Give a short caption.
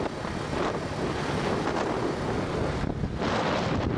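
Small motor scooter's engine running steadily on the move, heavily overlaid by wind rushing over the microphone.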